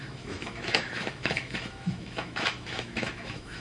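A tarot deck being shuffled by hand: a run of quick, irregular soft flicks and slaps of card against card.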